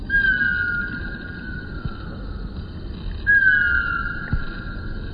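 Two long whistled tones, each falling slightly in pitch, about three seconds apart, over a low background rumble.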